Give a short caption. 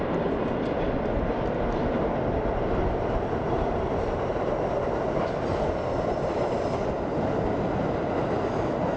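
A Budd R32 subway train pulling into an underground station and slowing to a stop.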